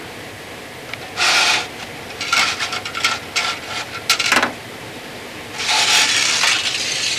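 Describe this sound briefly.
Irregular clicks, taps and short scraping rustles of a hot-wire foam cutter's wire being drawn along plywood rib templates through a foam block to cut a wing core.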